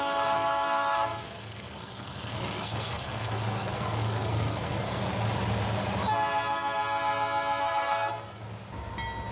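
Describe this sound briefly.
Diesel freight locomotive's multi-chime air horn sounding two long blasts, a short one and a final long one.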